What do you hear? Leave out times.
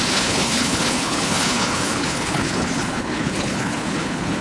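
Multi-outboard center-console powerboats running at speed through an inlet: the drone of their outboard engines mixed with the hiss of spray and waves, and wind on the microphone.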